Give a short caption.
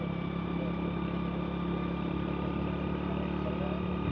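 Honda Astrea Grand motorcycle's small four-stroke single-cylinder engine under way, heard from the rider's seat.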